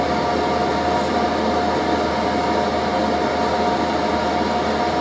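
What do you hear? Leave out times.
Steady hum of a workshop heater running full blast.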